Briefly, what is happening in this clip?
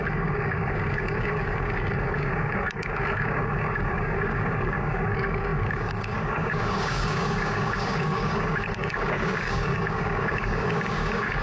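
Steady wind and tyre rumble picked up by a bicycle-mounted action camera while riding on an asphalt road.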